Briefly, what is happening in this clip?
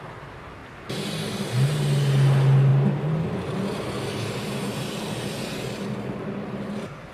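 Handheld jeweller's gas torch burning: a steady hiss with a low droning tone.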